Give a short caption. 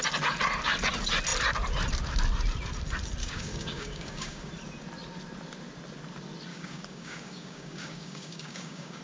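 Dogs panting hard during play.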